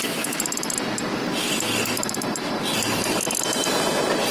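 Spinning reel's drag clicking in repeated short bursts as a hooked fish pulls out line, over a steady hiss of wind and water.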